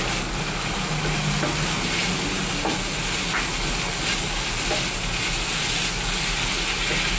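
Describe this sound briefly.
Anchovies, tofu and chillies sizzling steadily in oil in a wok while being stirred with a wooden spatula, with an occasional click as the spatula knocks and scrapes against the pan.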